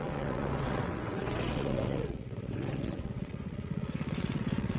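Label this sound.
go-kart engine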